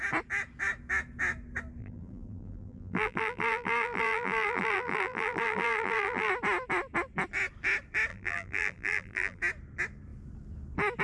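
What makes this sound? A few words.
duck call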